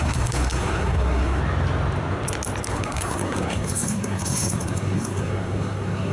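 A handful of steel drill bits clinking and rattling against each other as they come out of a plastic zip bag, with some crinkling of the bag; the clinks come in clusters, the loudest about three and a half seconds in.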